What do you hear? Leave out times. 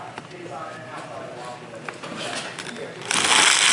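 Foil trading-card pack wrappers crinkling and being torn open, with cards handled and shuffled, in several short bouts.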